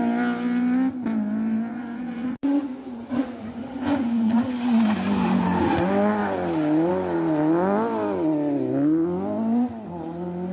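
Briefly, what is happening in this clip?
Rally car engines revving hard through tight corners, the pitch swooping up and down with throttle blips and gear changes.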